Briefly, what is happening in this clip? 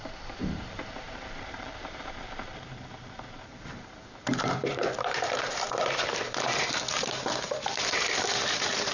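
Clear plastic shrink-wrap being torn off an instant noodle cup and crumpled in the hands.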